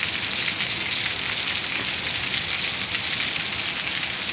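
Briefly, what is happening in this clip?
Heavy rain pouring onto a flooded asphalt street, a steady dense hiss of drops splashing on the water-covered road.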